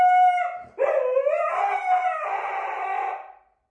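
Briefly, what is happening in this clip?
Husky howling in long drawn-out calls.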